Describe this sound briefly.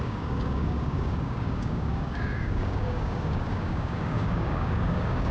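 Street traffic.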